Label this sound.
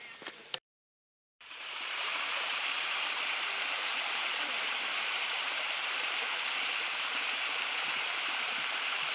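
waterfall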